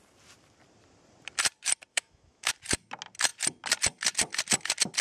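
Glock 20 pistol with a .40 S&W conversion barrel, its slide racked by hand again and again to cycle aluminum-cased cartridges through it: a quick run of sharp metal clicks and clacks starting about one and a half seconds in, as each round is chambered and ejected. This is a hand check that the ammunition feeds and ejects in the conversion barrel.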